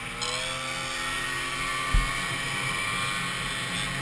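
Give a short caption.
Peugeot Fox 49cc two-stroke moped engine running hard at race speed, heard onboard.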